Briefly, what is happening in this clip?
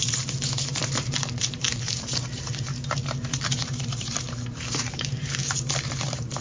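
Spice shaker being shaken over a raw pork shoulder.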